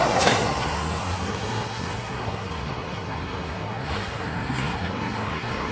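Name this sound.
road traffic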